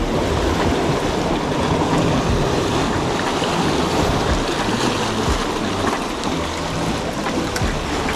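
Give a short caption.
Sea surf washing against rocks below, with wind on the microphone.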